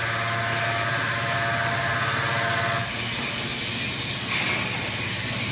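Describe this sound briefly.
Hydraulic scrap metal baler running: a steady low hum from its hydraulic power unit, with shifting mid-pitched tones and a constant high whine.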